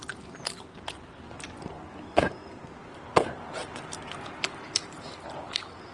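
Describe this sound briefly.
Close-miked eating sounds: chewing on braised fish and rice, with many short, sharp, irregular clicks of wooden chopsticks picking at the fish bones in the bowl.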